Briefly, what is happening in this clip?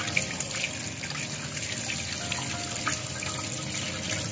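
Kitchen tap running steadily into a stainless steel sink, the stream splashing over raw prawns as they are rinsed by hand.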